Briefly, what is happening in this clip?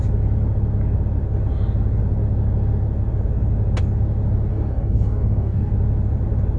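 Steady low rumble of a car idling, heard from inside the cabin.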